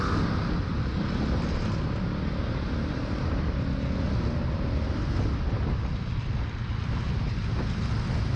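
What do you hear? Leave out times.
A motorcycle running along a city street with surrounding traffic, heard from a camera on the bike, with heavy wind rumble on the microphone. Steady throughout with no sharp events.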